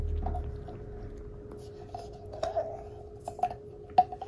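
Small handling noises of kitten feeding: a brief low rumble at the start, then scattered soft clicks and rustles, the sharpest about four seconds in, over a faint steady hum.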